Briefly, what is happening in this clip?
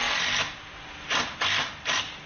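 Power tools working pressure-treated lumber.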